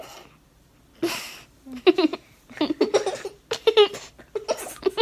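A young girl giggling in a run of short bursts, after a breathy puff about a second in.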